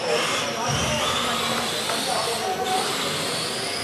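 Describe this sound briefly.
Electric 1:10 RC touring cars racing on an indoor track: high-pitched motor whines that rise and fall as the cars accelerate and brake, with a few sharp knocks along the way.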